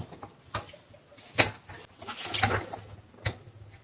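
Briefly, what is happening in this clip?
Clicks, clinks and rattles of hand work on an insect zapper: its metal wire electrode grid, plastic housing and a fluorescent UV tube being handled while a small screwdriver works at the tube terminals.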